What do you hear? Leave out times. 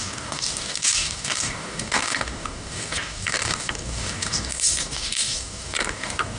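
Dry sticks and twigs clattering and crunching as they are pulled from a woodpile and laid over split kindling: a run of sharp wooden clicks and cracks.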